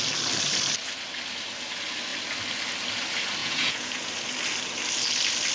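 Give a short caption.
Hamour fish deep-frying in hot ghee in a wok.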